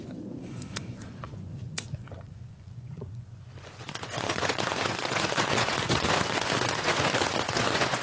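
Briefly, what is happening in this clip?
Rain pattering on a tent.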